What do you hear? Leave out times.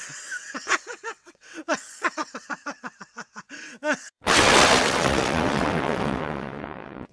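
A low rumble.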